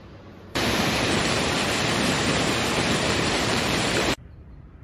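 Rushing stream tumbling over rocks: a loud, steady rush of water that cuts in about half a second in and cuts off sharply about three and a half seconds later, leaving faint outdoor ambience with a few light ticks.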